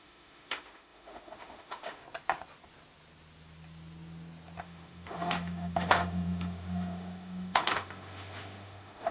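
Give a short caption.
Small metal parts clicking and clinking as a brass fitting is handled and taken out of a lathe's three-jaw chuck.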